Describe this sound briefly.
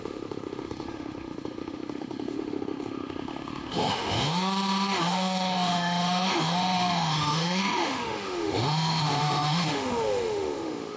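Chainsaw idling steadily.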